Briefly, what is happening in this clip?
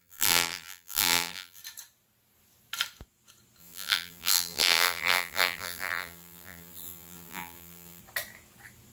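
Hammer-style kinetic bullet puller, green plastic, struck hard against a wooden block to jar the bullet out of a loaded cartridge.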